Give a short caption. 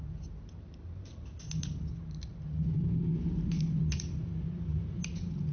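Small clicks, taps and scrapes of laser-cut MDF pieces, a metal screw and nut being handled and fitted together, scattered irregularly.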